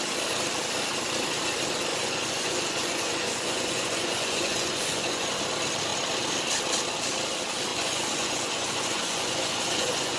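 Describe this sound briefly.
Air compressor running steadily, with the continuous hiss of a gravity-feed spray gun spraying paint.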